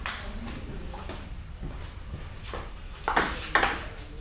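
Table tennis ball being hit back and forth in a rally, clicking off paddles and the table. A single click about a quarter second in, then a quicker run of clicks in the last two seconds.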